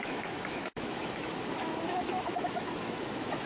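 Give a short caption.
Chickens, dogs and pigs eating from baskets of food: small pecking and clicking sounds and a few short, soft clucks over a steady background.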